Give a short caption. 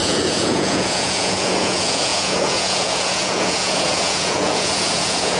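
Pressure washer jet spraying against a car's paintwork.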